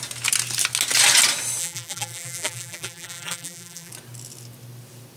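Aluminium foil crinkling and crackling as a foil packet is pulled open on a baking sheet. The crackles are densest in the first second and a half, then come only now and then. A low steady hum runs underneath.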